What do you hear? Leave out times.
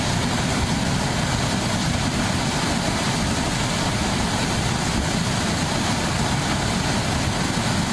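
Debris flow of mud, water and stones pouring over a concrete check dam: a loud, steady rushing noise with a deep low rumble underneath.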